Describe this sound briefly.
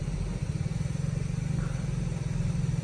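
Car being driven, its engine and tyres making a steady low rumble heard from inside the cabin.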